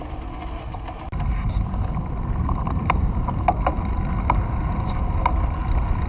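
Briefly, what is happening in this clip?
Recumbent trike rolling along a paved path.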